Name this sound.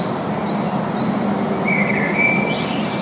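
bird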